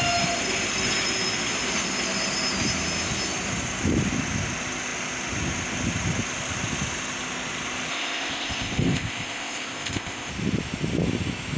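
JR Freight EF210 electric locomotive hauling a container freight train, a steady rumble of wheels on rail with a faint high whine that fades out about nine seconds in. Several low thumps of wind on the microphone break in.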